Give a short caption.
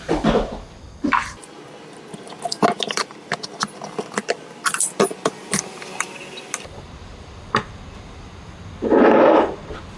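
A metal spoon clinking and scraping against the glass French press carafes, a string of short sharp ticks.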